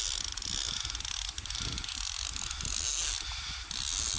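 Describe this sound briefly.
Fishing reel being wound against a hooked fish, its gears ticking in two spells, over a steady low rumble.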